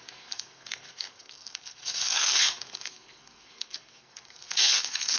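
A sticker packet's wrapper being torn open: two short tearing rips, one about one and a half seconds in and a louder one about four and a half seconds in, with faint ticks of handling between.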